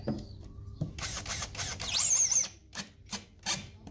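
Scraping or rubbing against a surface: a stretch of continuous scraping with a brief squeak in the middle, then three short scraping strokes.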